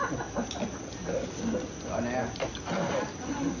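Background chatter of several people talking over one another at a dinner table, with a few sharp clicks of dishes or utensils. A faint steady high-pitched whine sits underneath.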